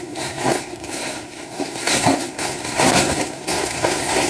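Clear plastic packaging crinkling and rustling as a spare mop refill is handled inside its sealed bag, in irregular bursts with the loudest rustles about two and three seconds in.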